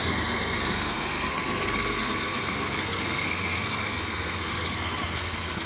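Vehicle engine running steadily with a low hum.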